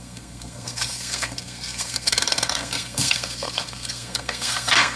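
Pages of a paper textbook being turned by hand: a brief rustle about two seconds in, then a sharp swish of a page flipping over near the end.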